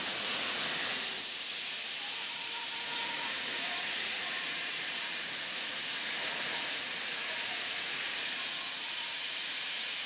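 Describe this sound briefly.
Plasma torch of a CNC cutting table cutting thin sheet metal: the arc makes a loud, steady hiss, its tone shifting slightly a few times as the torch travels.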